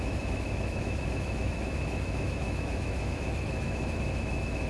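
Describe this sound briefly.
English Electric Class 20 diesel locomotive hauling a train, heard from an open carriage window just behind it: the engine runs steadily under power with a low rumble and a steady high whine, over the noise of the wheels on the rails.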